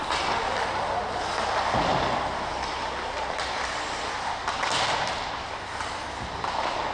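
Hockey game in play: a steady rush of play and crowd noise with a few sharp, irregular knocks of sticks striking the puck or ball, and faint distant voices.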